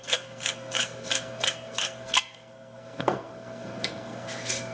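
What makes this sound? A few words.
pepper mill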